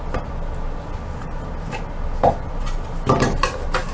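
Trading cards and foil packs being handled on a table: a few short taps and clicks, the sharpest about halfway through and a quick run of them near the end, over a low steady hum.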